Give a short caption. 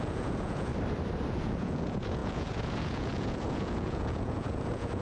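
Wind rushing over the microphone of a Kawasaki sportbike cruising at highway speed. The engine's steady note runs faintly underneath, drifting slightly upward in pitch.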